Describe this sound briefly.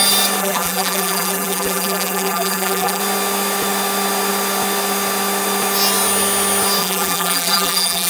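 Table saw and its overhead dust collection running, a steady hum with a rush of air. Several short bursts of sawing and scraping noise come as hardwood stock is handled and fed through the blade.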